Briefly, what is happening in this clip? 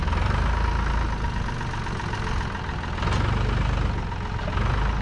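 Ford 4610 tractor's three-cylinder diesel engine running steadily under way, heard close from the seat.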